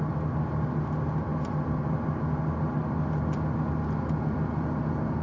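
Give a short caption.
Detroit Diesel Series 60 engine of a 2002 MCI D4000 coach heard from on board, pulling away with its pitch rising and dropping through upshifts of the Allison automatic transmission.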